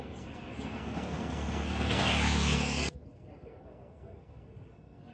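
A motor vehicle passing close, its engine and road noise growing louder over about two seconds, then cut off abruptly a little before three seconds in.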